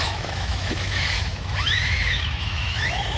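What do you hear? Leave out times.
Electric radio-controlled short-course truck's motor whining as it drives, the pitch rising and falling over and over with the throttle, with a couple of brief gaps where the sound cuts.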